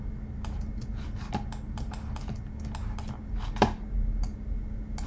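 Computer keyboard and mouse clicks at an irregular pace while working at a computer, with one louder click nearly four seconds in, over a faint steady hum.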